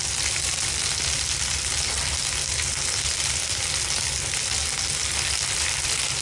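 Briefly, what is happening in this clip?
Sliced pork belly and garlic cloves frying in oil in a nonstick pan: a steady sizzle with a few sharp pops of spitting fat.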